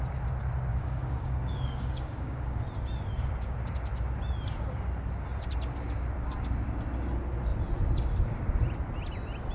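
Hiss and static from a Tecsun PL660 shortwave radio's speaker as it is tuned down the 31-metre band between stations, with many short high chirps over it.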